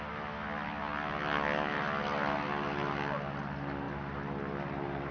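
A propeller aircraft's piston engine running with a steady, loud note that swells a couple of seconds in and then eases.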